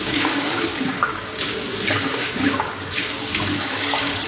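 Cold water running from a bathroom tap into the sink as the face is rinsed, the rush of the stream breaking off briefly twice.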